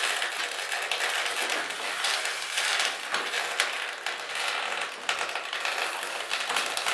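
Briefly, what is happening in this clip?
Snow packed onto an overheating corrugated stove flue pipe to cool it, crackling and sizzling steadily with dense small ticks as it melts.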